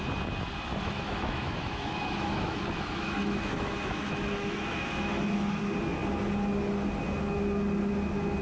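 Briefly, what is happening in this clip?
Steady drone of a passenger ferry's engine: a low hum with a few held tones over rumble and hiss.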